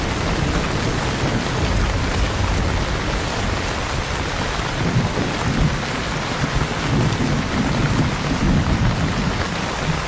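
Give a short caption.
Steady heavy rain pouring onto the street and pavement, with deep rolling thunder that swells and fades several times.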